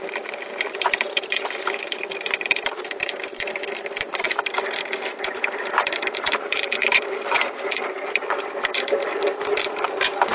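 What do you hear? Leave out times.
Small metal parts and tools clicking and scraping as they are handled: screws and hardware for fitting the router plate and brackets.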